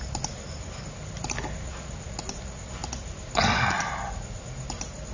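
A handful of faint, separate computer mouse clicks while on-screen pen marks on a slide are erased. There is a short breathy sound about three and a half seconds in.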